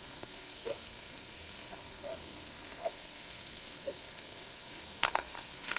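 A plastic puppy disc and a puppy's paws clattering and crunching on gravel: a cluster of sharp clicks and scrapes starting about five seconds in. Before that, a few faint short squeaks.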